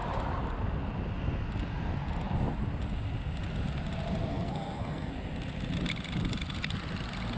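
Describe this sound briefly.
Steady low rumble of a knobbly mountain-bike tyre rolling on a tarmac path, with wind buffeting a camera mounted on the front wheel.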